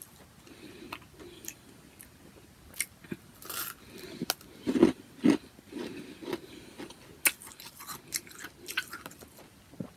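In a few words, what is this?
ice chewing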